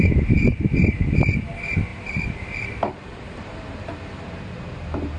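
Aluminium tent-pole sections being handled and fitted together: knocking and rubbing for the first couple of seconds, then a single sharp click about three seconds in. A high chirp repeats about twice a second behind it and stops at about the same moment.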